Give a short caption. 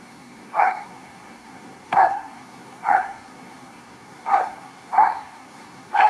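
A dog barking: about a dozen short, sharp barks at irregular intervals, some coming in quick runs of two or three.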